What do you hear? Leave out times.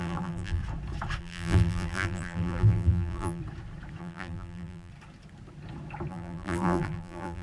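A steady low rush of water and wind against the hull of a small sailing dinghy, with scattered knocks and clatter of lines and fittings as the sailor hauls the ropes.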